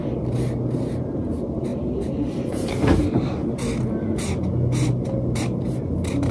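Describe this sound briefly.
Marker scratching across grid-notebook paper in quick, repeated short strokes as squares are coloured in, with a low steady hum underneath.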